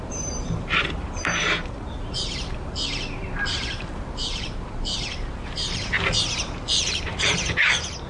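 Raw bacon slices being peeled apart and laid on a wooden cutting board: a run of short, wet, sticky sounds about two a second, with a sharp knock about one and a half seconds in.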